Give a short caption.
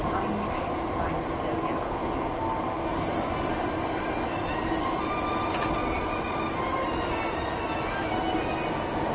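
Heathrow Express Class 332 electric train heard from inside, running at speed through the tunnel. It makes a steady rumble with a constant hum.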